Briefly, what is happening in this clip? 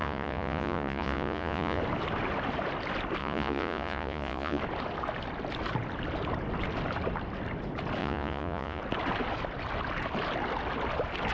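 Sea water sloshing and splashing right at a handheld action camera held at the surface while paddling out on a surfboard, with wind buffeting the microphone. A steady, dense wash of water noise full of small splashes, with no single standout event.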